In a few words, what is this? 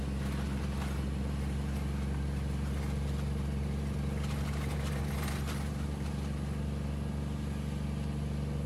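truck engine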